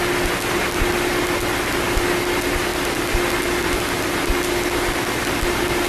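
Cessna 150's four-cylinder Continental O-200 engine idling, heard as a steady hiss with a faint steady hum and a soft tick about once a second.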